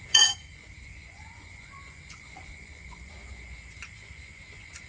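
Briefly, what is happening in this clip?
A few sharp clinks of utensils against dishes, scattered with long gaps, over a steady high-pitched chorus of crickets.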